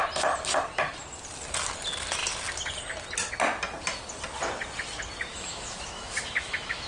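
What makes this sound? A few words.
knife chopping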